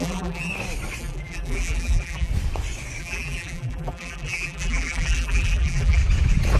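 A roosting colony of flying foxes (fruit bats) in the treetops: a continuous chatter of short, high squeaks and screeches from many animals at once. A low rumble grows under it toward the end.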